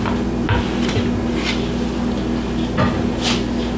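Wooden spoon scooping a moist ground beef and zucchini mixture out of a frying pan: soft scrapes, with light knocks of the spoon against the pan about a second in and again about three seconds in, over a faint steady hum.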